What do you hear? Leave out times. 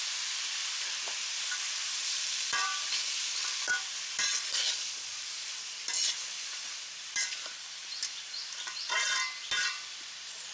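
Chopped bitter gourd sizzling in oil in an aluminium pan.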